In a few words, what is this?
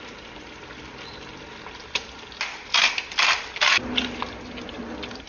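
stirring spoon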